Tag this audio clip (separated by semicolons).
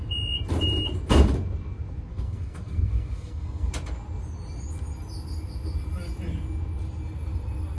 doors-closing; doors-opening; field-recording; passengers; Tram